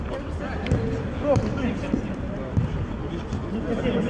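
Football being kicked on an artificial-turf pitch: several sharp thuds of the ball, the loudest about one and a half seconds in, with players' voices calling out.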